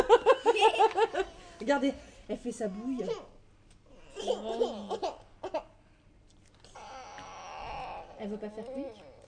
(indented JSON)
{
  "title": "Lucé, France - The child who didn't want to speak to the adults",
  "date": "2017-08-05 17:00:00",
  "description": "We are here into the entrance of the Lucé library. Children use this place as a playful spot. During the long summer holidays, there's nothing to do on the surroundings, especially in Chartres city, despising deeply the poor people living here. It's very different in Lucé as the city is profoundly heedful of this community. In fact, it means the library forms a small paradise for aimless children. These children are accustomed and come every day.\nOn this saturday evening, the library will close in a few time. Chidren play, joke, and discuss with the employees. Four children siblings are especially active and noisy. Rim (it's her first name) is a small child, I give her four years, nothing more. She doesn't want to talk to the adults. When she wants something, she asks her sisters to speak to the adult. As an education, adults refuse to answer her and kindly force her to speak to them. It's difficult for her and she's crying every time.\nIt's a completely improvised recording.",
  "latitude": "48.44",
  "longitude": "1.47",
  "altitude": "157",
  "timezone": "Europe/Paris"
}